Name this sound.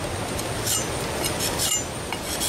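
knife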